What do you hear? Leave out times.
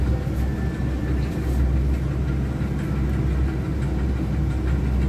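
Bus engine running with a steady low rumble, heard from inside the cabin.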